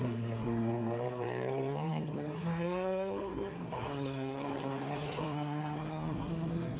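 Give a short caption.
Folkrace cars racing on a dirt track, their engines revving up and down repeatedly as they take the corners, more than one engine at a time.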